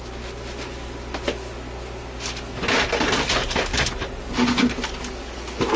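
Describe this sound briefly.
Parts of an old suitcase record player's changer mechanism being handled and worked while it is lubricated.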